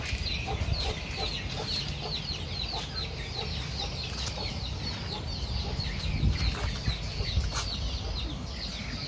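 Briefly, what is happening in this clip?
Free-range chickens clucking.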